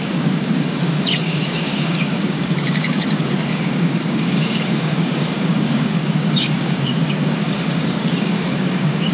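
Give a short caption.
Small songbirds chirping and calling in short scattered notes.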